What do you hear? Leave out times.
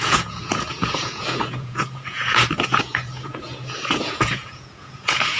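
Paper comic magazines rustling and pages flipping as they are handled, with a few sharp paper snaps.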